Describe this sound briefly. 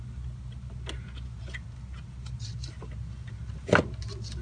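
Scattered light clicks and taps from handling a borescope as its probe is worked down a spark plug hole.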